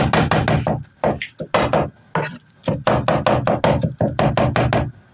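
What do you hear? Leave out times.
Cleaver chopping soft roasted eggplant with garlic and chili on a wooden cutting board.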